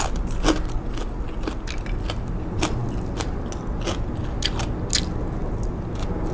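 A person eating close to the microphone, chewing and smacking the lips, with irregular sharp clicks of the mouth as she takes rice and meat by hand.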